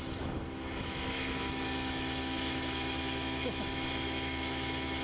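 1974 Johnson 6 hp two-cylinder two-stroke outboard running steadily at cruising speed, holding an even pitch with no revving. It is running on oversized spark plugs screwed straight into the stripped plug holes of its aluminium head, a jury-rig repair.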